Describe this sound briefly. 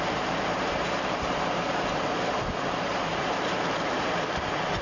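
Motor vehicle driving, heard from inside: a steady drone of engine and road noise with a low hum underneath.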